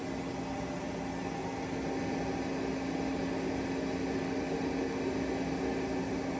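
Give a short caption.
Nomura HBA-110T-R2 CNC horizontal boring mill running under power.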